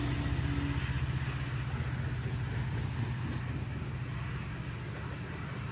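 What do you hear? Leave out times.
Freight train passing close by.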